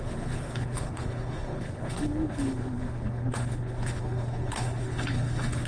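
Plastic bottles being handled at their necks and caps: scattered light clicks and crinkles of plastic, two sharper clicks a little past halfway, over a steady low hum.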